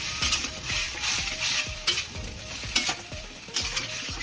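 Sauced pasta and vegetables sizzling in a stainless steel kadhai while a spatula stir-fries them, scraping and tapping against the pan about once every half second to second. This is the last short fry before the dish is done.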